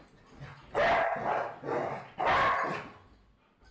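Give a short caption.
A yellow Labrador retriever barking.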